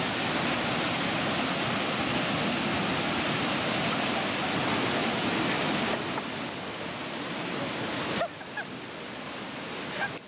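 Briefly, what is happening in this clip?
Whitewater of a river rapid rushing steadily, a dense churning water noise.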